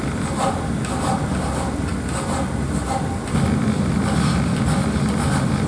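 A pencil scratching faintly on a cherry wood board in short, irregular strokes as a design is sketched out.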